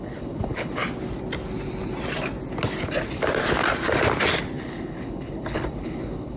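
Paper rustling and crinkling as a kraft-paper mailer envelope is opened and cards are slid out of it, with scattered small clicks and the loudest crinkles in a short cluster around the middle.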